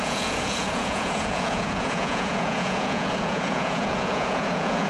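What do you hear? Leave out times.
A freight train passes behind a pair of Czech 'laminátka' electric locomotives.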